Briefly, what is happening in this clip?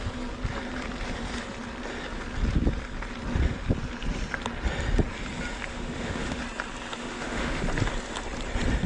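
Mountain bike riding over a rough dirt trail: wind buffeting the microphone over a constant rumble, with scattered clicks and knocks from the bike over bumps.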